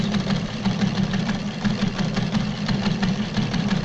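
News ticker machine clattering as it prints a paper tape: a fast, steady run of clicks over a low mechanical hum.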